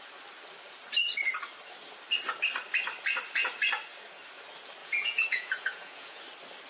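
Bald eagle calling: three bouts of high, thin chittering notes that step down in pitch, the middle one a quick run of about six notes. A faint steady hiss lies under the calls.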